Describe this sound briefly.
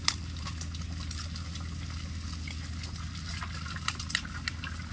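Eggs being cracked one after another into a hot pan of frying onion-tomato masala: scattered sharp clicks of shell on the pan's edge over a steady sizzle and low hum.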